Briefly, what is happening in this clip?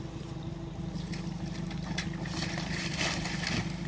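Idling boat motor giving a steady low hum.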